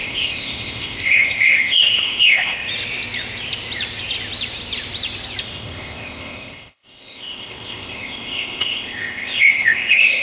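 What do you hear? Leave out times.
Small birds chirping in repeated bursts of short, high calls, over a faint steady low hum.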